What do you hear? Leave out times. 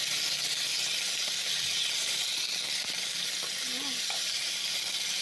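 Sliced chicken breast sizzling in hot oil in a nonstick frying pan, stirred with a wooden spatula that now and then clicks and scrapes against the pan.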